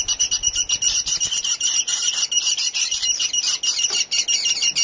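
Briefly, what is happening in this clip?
Swiftlet chicks giving the rapid clicking 'ceklok' call.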